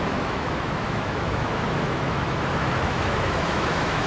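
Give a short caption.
Steady city street traffic, with engines and tyres running continuously.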